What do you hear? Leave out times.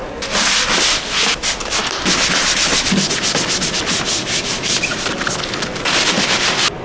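Scrubbing on the black plastic case of a Macintosh TV.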